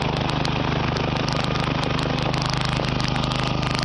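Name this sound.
small engine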